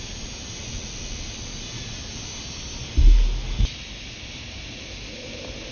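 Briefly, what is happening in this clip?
A steady high-pitched insect drone runs throughout.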